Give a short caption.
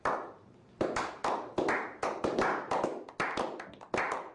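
A slow clap.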